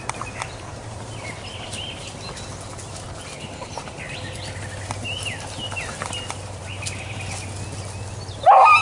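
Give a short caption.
Short, sharp dog barks in clusters.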